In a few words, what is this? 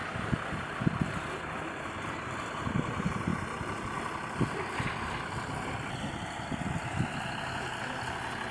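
truck engine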